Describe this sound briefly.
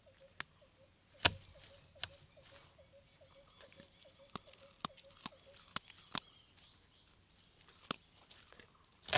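Sharp knocks, taps and scrapes on and around a camera trap, from Sumatran dholes nosing at the camera and moving through the leaf litter in front of it. They are scattered and irregular.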